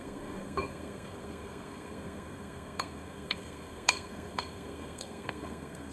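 About half a dozen light, irregular clinks of a glass mixing bowl being knocked as the Greek yogurt glaze is scraped and poured out of it, each with a short ring, over a faint steady low hum.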